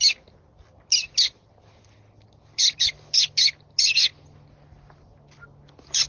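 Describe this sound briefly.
Jays calling: short scratchy calls in quick pairs and triplets, repeated several times.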